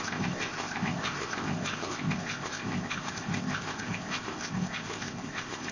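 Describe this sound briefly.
SP998 industrial sole lockstitch machine sewing through a leather shoe sole, its needle mechanism running with a fast, steady clatter.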